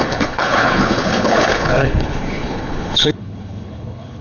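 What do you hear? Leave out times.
Skateboard sounds: sharp clacks of the board popping and landing, with wheels rolling on pavement between them.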